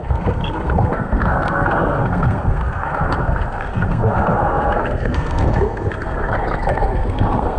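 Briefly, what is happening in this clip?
Muffled, continuous underwater noise: water rushing and bubbling around the camera housing, with irregular low rumbles, as a diver swims.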